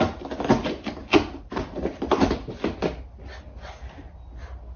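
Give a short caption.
Savannah cat clawing a corrugated cardboard scratcher.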